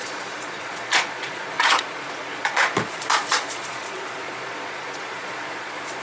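A handful of sharp slaps and clicks over about two and a half seconds, the loudest about two and a half seconds in. Hands are patting and pressing together while liquid foundation is worked between the palms and onto a face, and a small makeup bottle is being handled.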